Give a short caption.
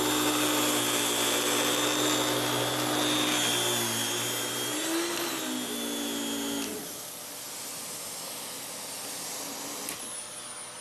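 Eureka Express canister vacuum with its powerhead running on carpet, a steady motor hum with a brushroll whir.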